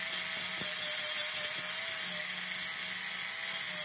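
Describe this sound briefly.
Electric angle grinder running under load, its abrasive disc grinding the teeth of a large steel gear: a steady motor whine that sags and wavers slightly as the disc bites, over a harsh grinding hiss.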